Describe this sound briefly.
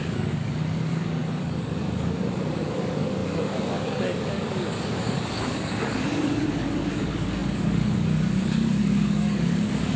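Busy road traffic passing close by: small motorbike engines and cars running past.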